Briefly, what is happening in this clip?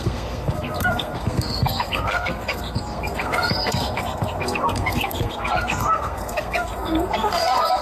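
Flock of geese honking faintly over and over, many calls overlapping, a sound of geese gathering up before heading south.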